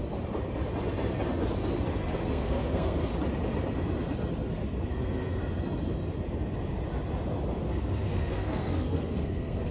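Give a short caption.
Freight cars of a passing Norfolk Southern train, boxcars and covered hoppers, rolling by close at hand: a loud, steady noise of steel wheels on rail that keeps up throughout.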